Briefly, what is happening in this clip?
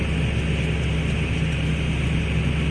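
Articulated four-wheel-drive tractor's diesel engine running steadily, heard from inside the cab as a constant low drone while it reverses with an air seeder in tow.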